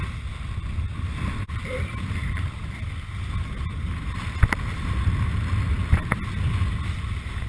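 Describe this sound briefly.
Steady rush of wind and water from a kiteboard planing fast over choppy sea. Occasional sharp slaps come as the board hits the chop.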